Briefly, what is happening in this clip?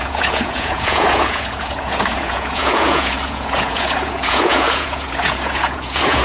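Water being bailed out of a shallow muddy ditch with a bucket.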